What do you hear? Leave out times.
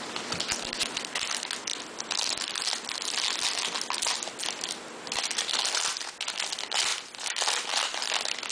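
Foil wrapper of a Bowman Jumbo baseball card pack crinkling and tearing as it is worked open by hand, in a run of short crackly rustles.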